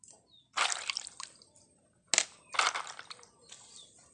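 Machete blade worked against a log, two scraping strokes about a second and a half apart.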